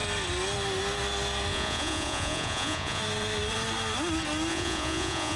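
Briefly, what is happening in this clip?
Sport quad (ATV) engine revving hard under throttle.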